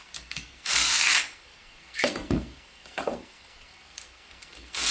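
Cordless impact driver running in two short bursts, spinning out the loosened bolts of a pit bike's engine clutch cover, with a few light knocks between as the bolts are handled.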